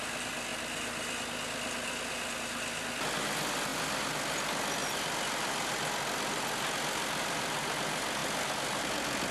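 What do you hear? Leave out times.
Heavy construction machinery running: the diesel engine of a hydraulic excavator at work.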